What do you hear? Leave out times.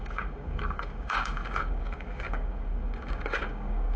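Light clicks and taps of the hard plastic body of a Syma X5C quadcopter being handled.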